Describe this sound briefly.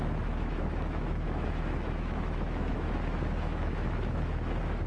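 Volocopter VC200's many small electric rotors running as it hovers: a steady hum over a rushing hiss, with a heavy rumble of downwash buffeting the microphone.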